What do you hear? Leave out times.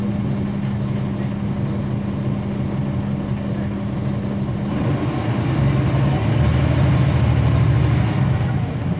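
Caterpillar C13 diesel engine of a NABI 40-SFW transit bus, heard from on board, running with a steady hum.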